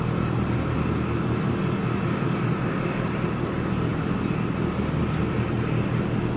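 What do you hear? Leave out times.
Steady low drone of ship engines from a large container ship and its tug passing close by, a constant deep hum over a wash of background noise.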